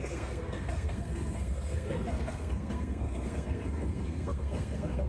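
Passenger coaches of a passing train running over the rails: a steady, loud low rumble with noise across the range. Near the end a steady horn-like tone with many overtones starts suddenly and holds.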